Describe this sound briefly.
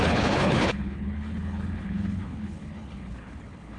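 A freight train of Swiss Post container wagons hauled by an SBB electric locomotive passes close by at speed, its wagon rumble and rattle building to a loud peak.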